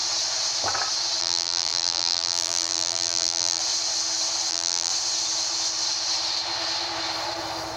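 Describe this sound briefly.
Sawmill band saw running and cutting lengthwise through a rain tree log, a steady loud high hiss of the blade in the wood.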